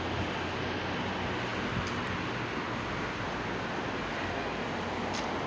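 Steady, loud rumble of urban traffic, echoing under a concrete overpass.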